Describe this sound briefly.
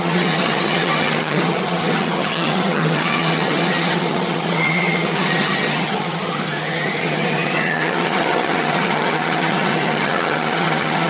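Mazak Integrex i200ST multi-tasking CNC mill-turn machine running a cut inside its enclosure: a steady machine hum under the hiss of coolant spraying against the door window.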